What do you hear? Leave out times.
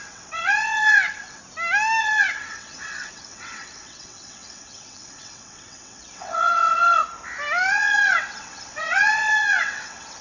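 Indian peafowl (peacock) calling.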